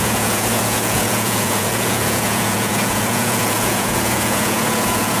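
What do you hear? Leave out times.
Concrete mixer truck running with its drum turning, pouring a steady gush of water out of the discharge chute onto the pavement: a loud, even rushing and splashing over a steady low engine hum.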